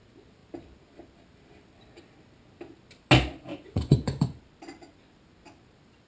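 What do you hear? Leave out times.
Scattered light clicks and knocks of metal small-engine parts being handled.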